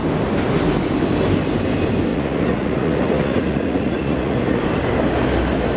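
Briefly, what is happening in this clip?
CSX autorack freight cars rolling past close by at speed: a steady loud rumble and clatter of steel wheels on the rails.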